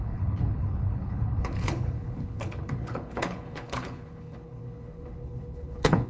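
A door lock and lever latch clicking several times as a door is unlocked and opened, then one loud sharp click of a wall toggle switch being flipped near the end.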